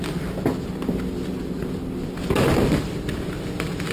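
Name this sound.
vest handling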